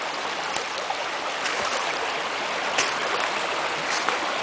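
Small creek running over rocks and logs, a steady rushing of water, with a few faint ticks.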